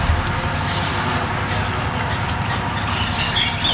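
Outdoor location ambience: a steady rushing noise with an irregular low rumble.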